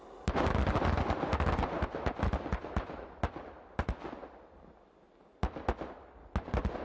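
A 200mm aerial firework shell bursting: a sudden loud blast about half a second in, then a dense run of rapid sharp pops and bangs that thins into scattered pops, with another cluster of sharp bangs near the end.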